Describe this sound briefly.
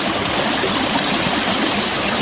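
Shallow rocky mountain stream running over stones, a steady rush of water.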